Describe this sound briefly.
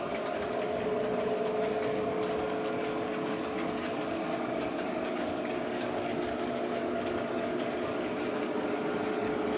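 OO gauge model trains running on the layout: a steady electric motor hum with light clicking of wheels over rail joints.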